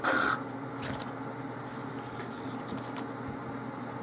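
Handling noise of a smartphone in a fabric folio case on a wooden desk: one brief, loud rustle and scrape near the start as the case is folded into a stand, a faint click about half a second in, then only a low steady room hum.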